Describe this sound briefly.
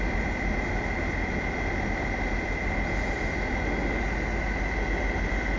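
Hot air rework station blowing through its nozzle: a steady rush of air with a steady high whine from its blower motor.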